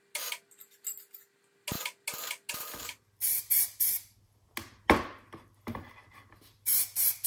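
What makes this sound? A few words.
spray can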